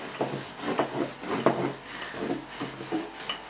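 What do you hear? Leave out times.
Wooden rolling pin rolling out a ball of yeast dough on a floured wooden board.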